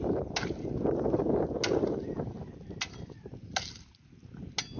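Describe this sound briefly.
Bolo knives chopping through a sailfish carcass on a wooden board.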